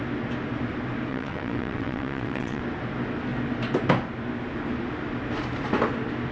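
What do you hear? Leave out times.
Steady low mechanical hum, like a kitchen fan, with a few scattered knocks of kitchen handling.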